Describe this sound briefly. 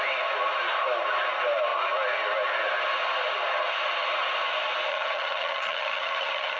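Realistic TRC-474 CB radio receiving voice traffic: garbled, distant voices over steady static, thin and narrow-band through the radio's small speaker.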